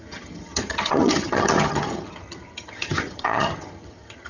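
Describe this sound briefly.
Old wooden shuttering planks being lifted and tossed aside from a pile, knocking and clattering against each other in irregular bursts.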